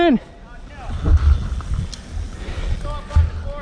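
A man's voice gives a loud, short call right at the start, then fainter distant voices talk, with a few low thumps of wind on the microphone.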